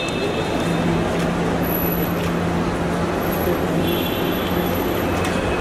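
Steady din of road traffic and a crowd at an airport terminal kerb, with a continuous low hum underneath.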